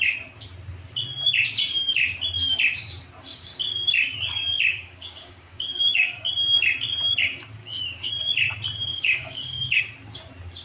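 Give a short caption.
A prenjak, a small Indonesian warbler-type songbird, calling.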